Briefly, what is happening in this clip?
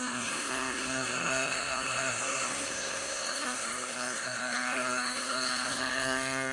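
Radio-controlled model helicopter in flight.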